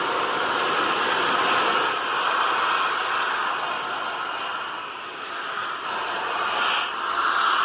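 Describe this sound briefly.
LNER K1 class steam locomotive pulling away with a loud, steady hiss of steam venting low at its cylinders.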